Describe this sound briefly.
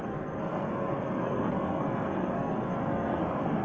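Paramotor trike's engine and propeller droning steadily in cruising flight.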